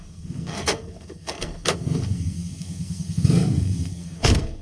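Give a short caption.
Dump truck door and latch being worked on freshly lubricated hinges: a series of clicks and clunks.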